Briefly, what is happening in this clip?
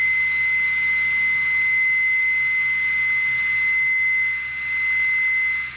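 Large mobile crane's engine running steadily under load while hoisting a section of over 3 tons, a low hum with a steady high-pitched whine over it.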